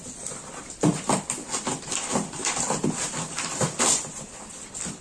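Paper packing rustling and crinkling inside a cardboard box as it is pulled out by hand, in irregular bursts that start about a second in, with the sharpest crackle about four seconds in.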